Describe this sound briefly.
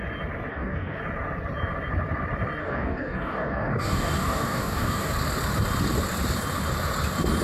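JCB diesel engine of a 60-tonne WISE boat hoist running as it drives and steers.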